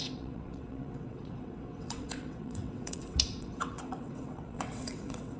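Scattered small plastic clicks and taps from a syrup bottle's flip-top cap being worked open and its seal poked with a thin stick, with a short scrape about three seconds in.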